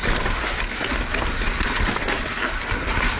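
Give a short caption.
Mountain bike descending a dirt singletrack at speed: a constant low rumble of tyres rolling over the dirt, with frequent sharp clacks and rattles from the bike over bumps.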